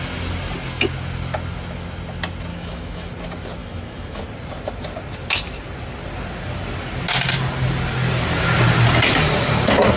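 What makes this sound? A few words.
screwdriver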